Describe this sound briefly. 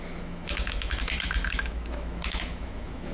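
Mechanical keyboard typing: a Tofu 60 with a brass plate and lubed, filmed Everglide Dark Jade tactile switches under blank PBT OEM-profile keycaps, keys clacking in quick runs.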